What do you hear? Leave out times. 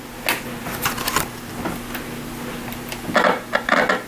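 Push buttons on the tuner of a Philips 3-in-1 stereo system being pressed, giving sharp mechanical clicks: a few spaced apart.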